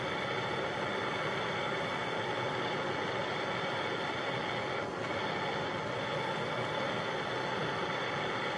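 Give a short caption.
Steady rushing hiss of a glassworking gas torch flame, working the glass envelope of a homemade vacuum tube.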